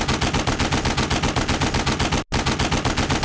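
Rapid automatic gunfire, a steady stream of about ten shots a second with a momentary break about two and a half seconds in. It cuts off abruptly near the end, leaving faint metallic clinks.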